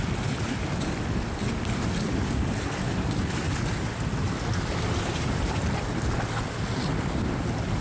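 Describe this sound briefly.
Steady wind buffeting the microphone, a continuous low rumble, with ocean water washing against the jetty's boulders underneath.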